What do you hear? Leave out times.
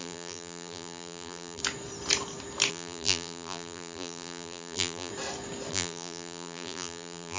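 Close-up chewing of crispy fried chicken pakora.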